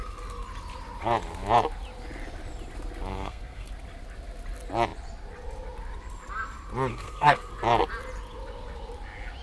Brussels, Parc Pierre Paulus, Ducks Goose and Jar.
Brussels, Parc Pierre Paulus, Canards, oies et Jar.
17 May 2011, 09:56